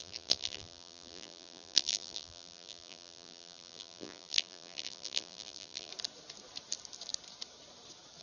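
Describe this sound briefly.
A Clark's nutcracker working at food on the ground with its bill.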